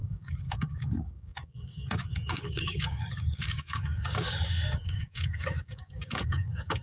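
Plastic wiring connectors being worked loose and unplugged from a Ford EcoSport's body control module: irregular sharp plastic clicks and rattles of wire and housing, over a low steady hum.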